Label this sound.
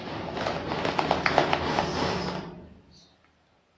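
spatula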